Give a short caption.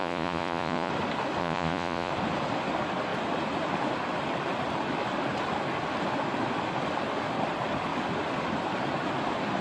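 Fast-flowing river rushing over rapids: a steady, unbroken noise of turbulent water.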